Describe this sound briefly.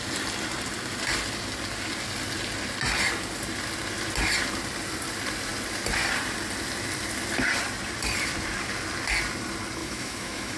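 Spaghetti and bolognese sauce frying in a non-stick pan, sizzling steadily, with irregular scrapes and taps of a spatula against the pan as the pasta is tossed.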